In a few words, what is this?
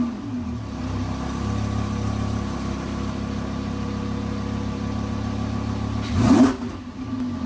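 car exhaust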